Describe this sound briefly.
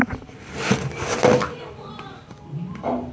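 Plastic tub with a snap-on lid being handled and pried open: a run of sharp plastic clicks and short scrapes.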